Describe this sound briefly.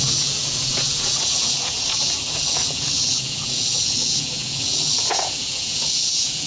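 Outdoor insect chorus buzzing steadily in high, pulsing waves.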